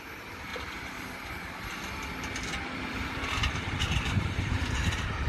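Two John Deere tractors working under load as they pull reversible ploughs through the soil, getting louder about halfway through as they come past, with some clatter from the ploughs. Wind buffets the microphone throughout.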